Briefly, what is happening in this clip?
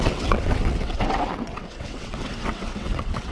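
Mountain bike riding on dirt and gravel tracks: tyres rolling over the ground, the bike rattling over bumps, and wind rumbling on the body-mounted microphone.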